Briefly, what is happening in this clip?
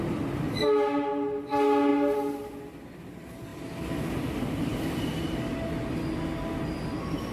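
A diesel-electric passenger train arriving.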